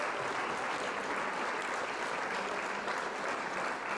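An audience clapping steadily, many hands at once.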